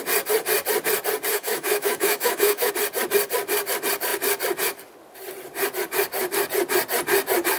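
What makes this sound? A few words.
hand saw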